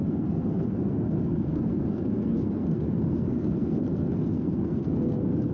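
Steady in-flight cabin noise of a Boeing airliner: an even, unbroken rumble of jet engines and airflow, strongest in the low range.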